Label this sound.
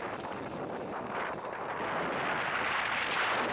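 wind noise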